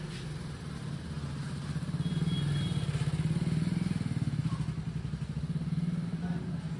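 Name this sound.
vehicle engine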